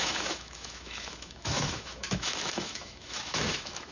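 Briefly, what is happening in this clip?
Plastic packaging crinkling and rustling in irregular bursts as wrapped packs are handled.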